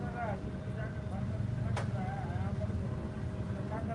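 Busy sweet-shop kitchen: a steady low rumble with a constant hum and faint background voices. About two seconds in there is a single sharp clank of metal utensils.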